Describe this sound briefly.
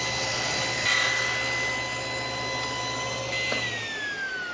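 Table saw running with a steady high whine while its blade cuts through a wooden board.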